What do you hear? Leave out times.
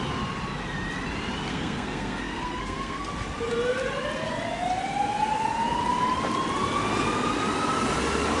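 Sirens on fire service vehicles wailing, several at once, their long rising and falling sweeps overlapping as the vehicles pass.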